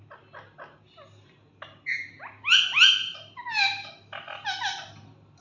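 Indian ringneck parakeet calling: after a few faint short sounds, a run of loud, short whistled squawks with sharply gliding pitch, from about one and a half seconds in to near the end.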